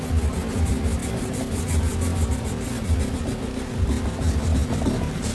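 Crayon rubbed quickly back and forth on paper while colouring in, a faint rapid scratching of strokes. The strokes thin out in the middle and pick up again near the end, over a faint low rumble.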